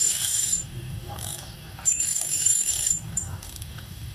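Small spinning fishing reel being cranked in two bursts of about a second each, a high-pitched whir from its gearing as the line is wound in.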